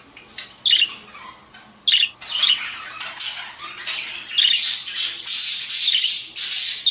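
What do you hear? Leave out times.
Budgerigars squawking.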